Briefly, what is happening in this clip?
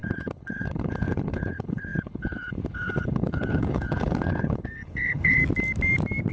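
Paragliding variometer beeping in a quick chain of short beeps, signalling climb in a thermal.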